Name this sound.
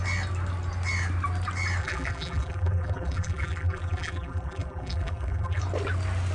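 frying pan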